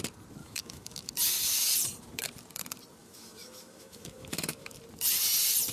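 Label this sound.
power drill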